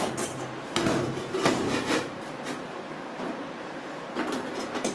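A welded sheet-steel stove shell being shifted and turned over on a metal workbench: scraping and rubbing of metal on metal, then a few light knocks as steel rods are set against it near the end.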